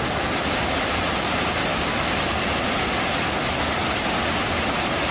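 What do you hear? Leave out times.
Waterfall running: a steady, unbroken rush of falling water.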